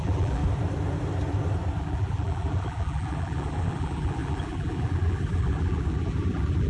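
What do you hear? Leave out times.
World Sumo crawler combine harvester running steadily under load as it cuts and threshes standing ripe rice, a continuous low engine drone over a spread of mechanical noise.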